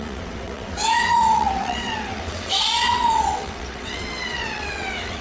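Newborn kittens mewing: four high-pitched cries, each rising and then falling. The last is the longest and trails downward.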